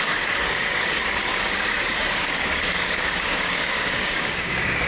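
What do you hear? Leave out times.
Band sawmill running and cutting lengthwise through a large teak log: a steady hiss of blade and wood with a constant high whine.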